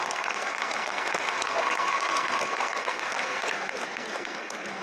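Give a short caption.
Audience in an ice rink applauding.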